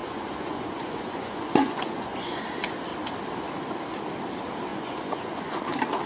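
Steady low rushing background noise, with one sharp knock about two seconds in, a few lighter clicks, and hens clucking faintly around six seconds in.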